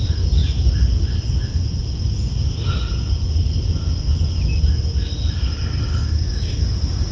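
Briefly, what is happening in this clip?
Insects trilling steadily in a continuous high-pitched tone, with faint short chirps scattered through it over a low outdoor rumble.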